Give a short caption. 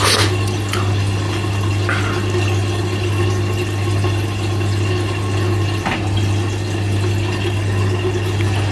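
Hoover DXOA69HC3B washing machine's drain pump running during its Clever Check self-test, a steady hum with water draining and trickling from the drum.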